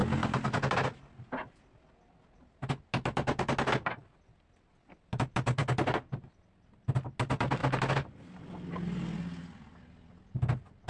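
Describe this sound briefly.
Hammer rapidly tapping nails into a plywood sheet.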